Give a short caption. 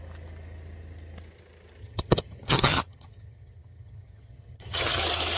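A car tyre rolls slowly over crackers and a plastic toy robot, crushing them: long stretches of crunching and crackling with several sharp snaps, over a steady low hum.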